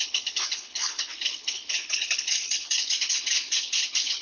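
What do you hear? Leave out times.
Rapid, high-pitched ticking chatter of small animal calls, with a few louder calls standing out.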